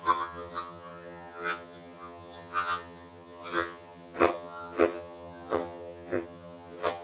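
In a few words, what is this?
chewing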